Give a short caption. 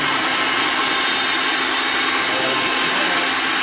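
Electric countertop blender running steadily as it purées a yogurt, berry and ice shake.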